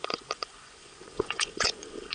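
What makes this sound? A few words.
underwater diver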